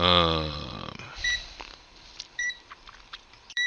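Zoyi ZT703S multimeter's key beep sounding three times, about a second apart, as its buttons are pressed to switch it to capacitance mode, with faint button clicks between. It is preceded by a man's short, low, wordless hum, the loudest sound.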